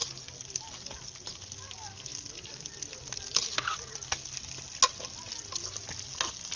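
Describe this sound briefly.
Vegetables and leafy greens sizzling in oil in an aluminium pot, a steady frying hiss, while a metal spoon stirs them, clinking and scraping against the pot in scattered sharp clicks.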